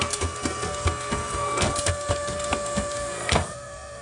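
Cookie-cutter forming machine at work: its metal jaws clatter and knock in quick, irregular strokes as they bend a metal strip around the form, over a steady hum and whine. The knocking stops about three and a half seconds in, leaving the hum.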